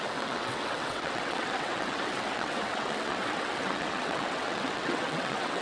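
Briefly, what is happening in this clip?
Steady, faint rushing background noise with no distinct events.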